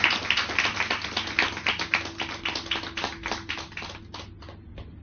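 A small audience clapping, the applause thinning to a few scattered claps and dying away about four and a half seconds in.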